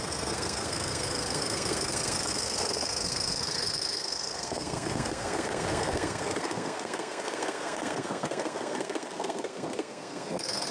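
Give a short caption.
Coal-fired miniature live-steam locomotive hauling a train on a raised club track, its wheels running over the rails with a steady high-pitched squeal, growing louder as it approaches.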